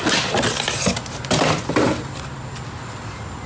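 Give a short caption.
Cardboard packaging rustling and scraping, with light knocks, as a lawnmower battery is pulled out of its box.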